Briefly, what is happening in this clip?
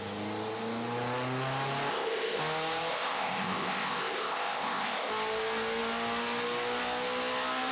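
Mitsubishi Lancer Evolution V's turbocharged four-cylinder engine and exhaust on an all-wheel-drive chassis dyno.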